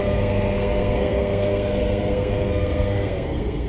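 An engine hums steadily, its pitch dropping about three seconds in.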